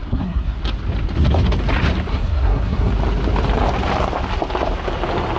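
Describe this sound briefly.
Toyota Hilux driving over rough ground.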